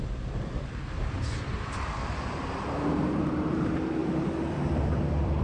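Wind rushing over a bicycle-mounted camera's microphone while riding, with a motor vehicle's steady engine drone coming in about two and a half seconds in and getting a little louder.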